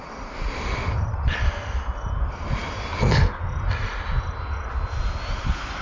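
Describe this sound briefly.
Traxxas XO-1 RC car's brushless electric motor and tyres on asphalt during a high-speed run.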